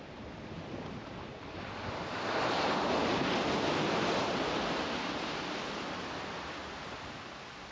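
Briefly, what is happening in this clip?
Sea surf breaking on a beach.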